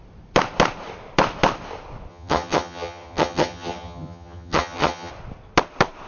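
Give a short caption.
Springfield XD(M) pistol fired in rapid double-taps.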